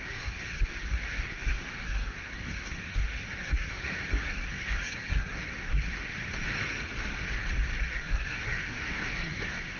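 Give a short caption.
Wind buffeting the action camera's microphone in irregular low gusts, over a steady rush of water as a windsurf board sails fast across choppy sea.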